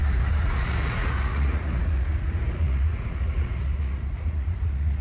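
A steady low rumble with an even hiss, with no clear single event.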